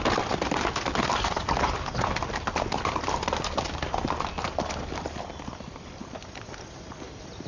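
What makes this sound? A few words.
horse hooves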